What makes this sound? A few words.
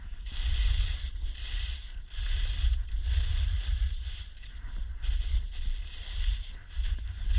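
skis on snow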